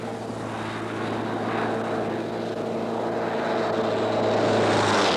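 Pitts Special aerobatic biplane's propeller engine running steadily in a fly-past, growing louder to a peak about four and a half seconds in, then starting to fade.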